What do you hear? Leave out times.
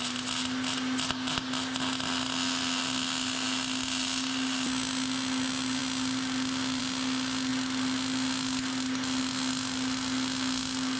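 Handheld electric power tool running at a steady high speed in two long runs, each starting with a quick spin-up, with the motor's hum under a hissing working noise that changes now and then.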